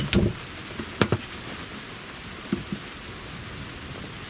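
Rain pouring down on a small boat, a steady hiss with a few sharp knocks and taps, most of them in the first second and a half.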